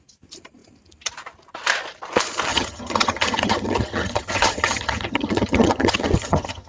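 Doritos chip bag crinkling and rustling as it is handled, with many small crackles and one louder knock near the end.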